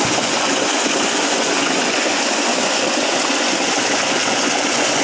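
Pumped-out pond water gushing steadily across paving and pouring into a drain, a continuous rush.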